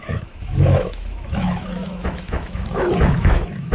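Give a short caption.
Lion roaring and snarling.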